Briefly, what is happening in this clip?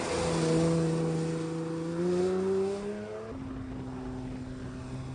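A 2019 Porsche 911 Speedster's naturally aspirated 4.0-litre flat-six engine driving hard.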